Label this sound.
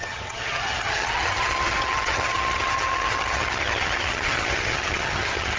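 applause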